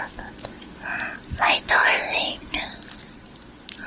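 A woman whispering softly and close to the microphone, in a few short phrases.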